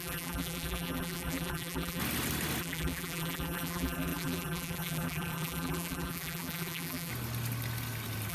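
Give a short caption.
Small pump-fed garden waterfall: a thin sheet of water pouring off a pond-liner lip and splashing steadily into the pond below.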